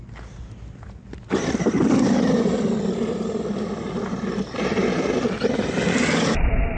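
Electric motor of a Traxxas E-Revo RC monster truck whining as it is throttled, its pitch rising and falling, with tyres spinning and throwing snow. It starts suddenly about one and a half seconds in, after a quieter stretch with a few clicks. Near the end it gives way to a heavy low rumble.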